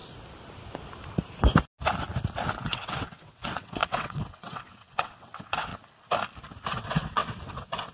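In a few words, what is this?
footsteps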